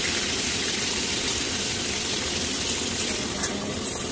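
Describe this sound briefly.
Chicken wings frying in hot oil in a nonstick pan.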